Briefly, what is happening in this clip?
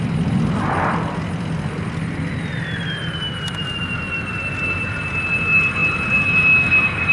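F-16 fighter jet engine running hard on the takeoff roll, a loud jet noise with a turbine whine that wanders in pitch.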